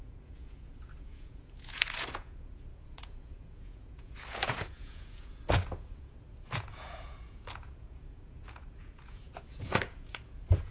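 Paper pages being flipped and shuffled on a desk: several short rustles with a few light clicks, and a low thump near the end.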